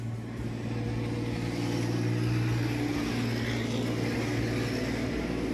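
An engine running steadily with a low hum, growing louder about half a second in and then holding.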